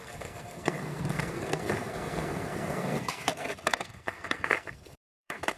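Skateboard wheels rolling over rough concrete, then a run of sharp clacks and knocks as the board pops and hits the concrete and a ledge. The sound drops out briefly a little after four and a half seconds in, then more clacks follow.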